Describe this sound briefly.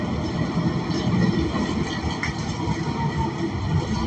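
Cabin noise of a New Flyer XN40 transit bus with a Cummins Westport ISL G natural-gas engine: a steady low engine drone and road rumble that eases off gradually.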